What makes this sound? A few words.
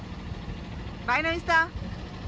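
school bus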